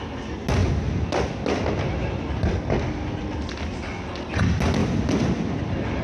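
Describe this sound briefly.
Aerial fireworks display.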